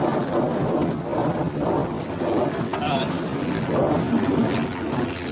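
Steady rumble and rush of air in the cockpit of a two-seat glider during its towed takeoff run behind a tug plane.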